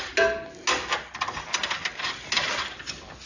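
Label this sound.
hand tools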